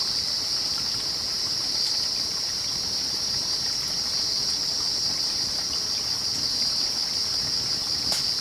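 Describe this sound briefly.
Evening insect chorus: a steady, high-pitched chirring that never lets up.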